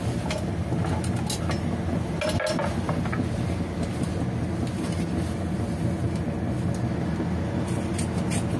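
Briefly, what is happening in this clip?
Lidded cooking pot of cassava leaves heating on the stove: a steady low hum under scattered sharp clicks and clinks.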